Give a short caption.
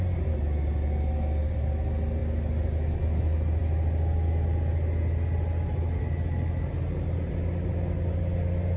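Bus engine running as the bus drives, heard from inside the passenger saloon: a steady low drone with road noise, its pitch shifting several times.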